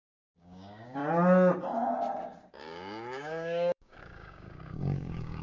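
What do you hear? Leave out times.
A string of different animal calls, one after another with short gaps.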